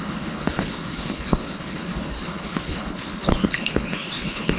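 A songbird calling in short, repeated high chirps over quiet outdoor background, with several sharp clicks or taps scattered through, the loudest about three and a half seconds in.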